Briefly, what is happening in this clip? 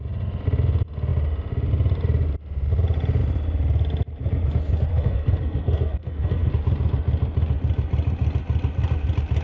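Ducati V-twin motorcycle engine idling steadily while the bike stands still.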